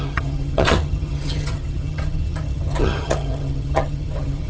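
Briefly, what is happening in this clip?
Hand screwdriver driving a screw into a gas boiler's control panel: irregular small clicks and scrapes of the tool turning.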